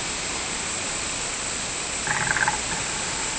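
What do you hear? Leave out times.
Cicadas singing in the trees: a steady, high, even drone.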